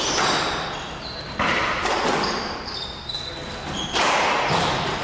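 Squash rally: the ball hitting racket and walls in sharp impacts about every two and a half seconds, each ringing on in a long echo, with short high squeaks of shoes on the court floor between them.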